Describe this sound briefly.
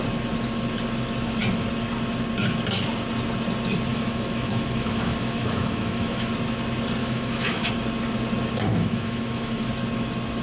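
Knife work and handling of a large olive flounder on a plastic cutting board: scattered soft taps and knocks as the blade meets the board and the fish is shifted and turned.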